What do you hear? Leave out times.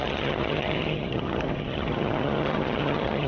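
Loud, steady rush of wind buffeting the camera microphone, mixed with skis running over snow, during a fast downhill ski run through trees.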